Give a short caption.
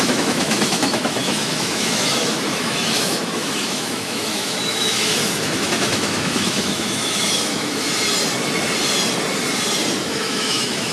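Loaded double-stack container well cars rolling past close by: a steady rumble of steel wheels on rail, with a regular clickety-clack as the wheel trucks cross rail joints and short, high-pitched wheel squeals.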